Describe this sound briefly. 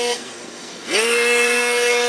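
Backpack leaf blower engine running at high throttle with a steady whine.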